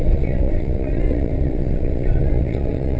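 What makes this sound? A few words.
car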